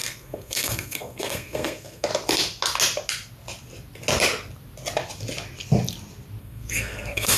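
Plastic candy packet crinkling and crackling in the hands as it is handled and worked open, in irregular sharp crackles, with a louder crackle just before the end.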